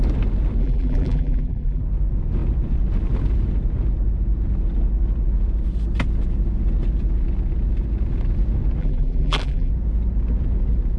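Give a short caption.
Vehicle driving on a gravel road: a steady low rumble of engine and tyres on the loose surface.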